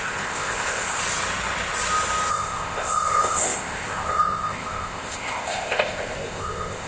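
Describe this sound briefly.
Heavy truck engine idling steadily, with a vehicle's reversing alarm beeping on and off.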